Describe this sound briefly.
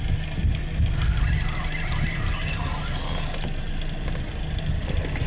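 A Suzuki 90 outboard idling with a steady low hum, while water slaps and splashes against the boat now and then.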